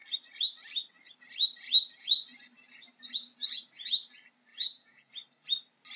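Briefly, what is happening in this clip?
Guinea pig squeaking: short high-pitched squeaks in quick runs, repeated over and over.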